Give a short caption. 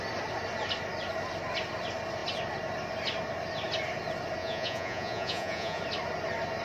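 Outdoor ambience of birds chirping and calling again and again, over a steady background hum.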